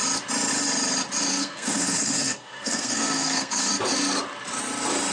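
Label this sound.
wood lathe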